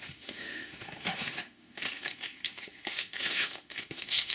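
A paper sticker packet being handled and torn open, its wrapper crinkling in several short rustling bursts that grow stronger in the second half.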